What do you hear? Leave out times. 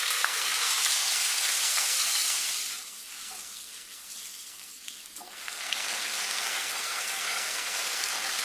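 Whole spices frying in hot oil in a nonstick kadhai.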